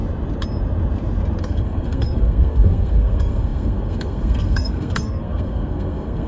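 Toyota 4Runner driving slowly over a rough dirt trail, heard from inside the cabin: a steady low engine and tyre rumble, with scattered clicks and rattles as it bumps along.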